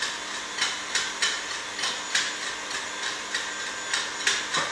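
Hand spice grinder being twisted to grind dried chili pepper, giving a dry crunchy click with each turn, about two a second.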